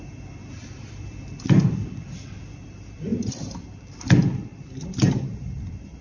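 Five dull knocks and clacks about a second apart as webbing is positioned and clamped in the work clamp of an automatic heavy-duty sewing machine, over a low steady hum.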